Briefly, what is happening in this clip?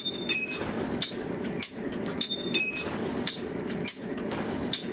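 A cleaver blade stroked a few times across a wet whetstone.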